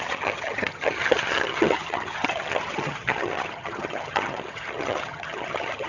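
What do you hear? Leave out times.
Legs wading through shallow water.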